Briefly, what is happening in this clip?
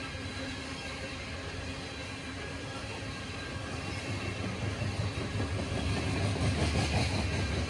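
CSX coal freight train rolling past.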